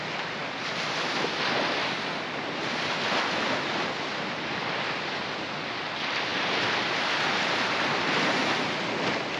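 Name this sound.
ocean surf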